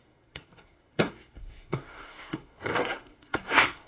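A cardboard trading-card box handled on a wooden tabletop: a faint click, then several sharp knocks and taps as it is set down and moved, the first one, about one seconds in, the loudest, with brief scraping and rustling between them.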